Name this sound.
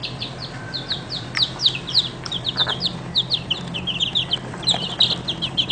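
chick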